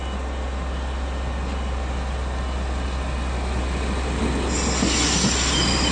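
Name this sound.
train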